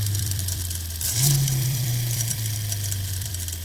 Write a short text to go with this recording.
20.02.2009 17:00 mechanisches spielzeug, handbetrieben, fliehkraft-effekt / mechanical toy, hand-driven, centrifugal force effect